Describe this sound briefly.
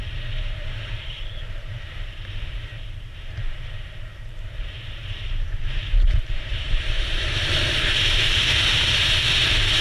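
Wind rushing over a skier's worn GoPro microphone, with skis hissing and scraping along the snow.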